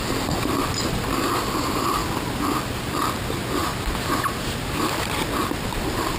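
A person quietly chewing crackers with peanut butter and jelly, with soft crunching about twice a second.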